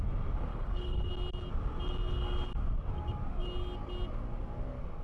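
Wind buffeting the microphone and road and engine rumble on a moving motorbike in city traffic. About half a second in, a vehicle horn honks twice with longer blasts, then gives three short toots.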